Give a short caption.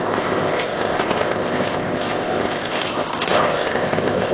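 Skateboard wheels rolling over pavement, broken by about a dozen sharp clacks of tails popping and boards landing, with grinding on ledges.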